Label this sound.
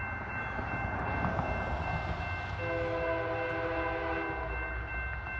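crossing bell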